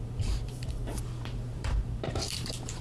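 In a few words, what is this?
card pack wrapper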